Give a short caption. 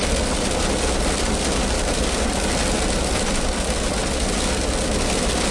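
Camper van driving on a wet road, heard from inside the cab: steady engine and tyre noise.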